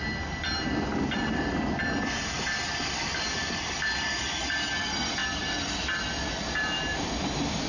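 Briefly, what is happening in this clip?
Diesel train horns from several trains in turn. First a CN freight locomotive sounds its horn as it passes, with the rumble and wheel noise of the train.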